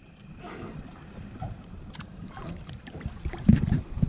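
Water lapping and sloshing against the dock, with a few low thumps about three and a half seconds in.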